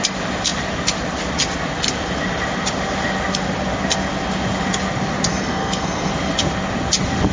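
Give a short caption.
Union Pacific GE wide-cab diesel locomotives (C44-9W and C40-8W) rolling slowly at low throttle, with a steady engine drone.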